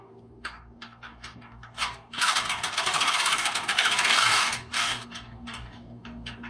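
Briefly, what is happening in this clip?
Cordless impact driver hammering on an exhaust bolt through a swivel and extension. It runs in two long bursts.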